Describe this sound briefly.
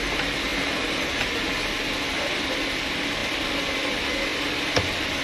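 Steady hiss with a few short clicks as a hand-turned socket driver loosens a bolt on the roof-mounted AC housing.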